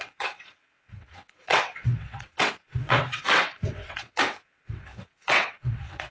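Playing cards handled on a cloth close-up mat, picked up from piles and added to a packet in the hand: a dozen or so short, irregular card clicks and snaps, some with a soft thud.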